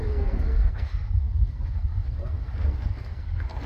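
A baby makes a short vocal sound that falls in pitch in the first second, then stays quiet apart from faint scattered sounds. A low rumble runs underneath.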